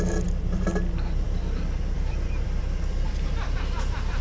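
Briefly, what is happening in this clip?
Doosan 4.5-ton forklift's engine running steadily as the forklift drives forward.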